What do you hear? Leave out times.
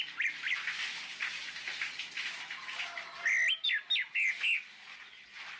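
Orange-headed thrush singing: about five loud phrases of quick, varied whistled notes, with a steady hiss between the phrases.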